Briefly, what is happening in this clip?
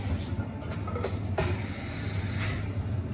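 Espresso bar at work: a steady low hum of running equipment.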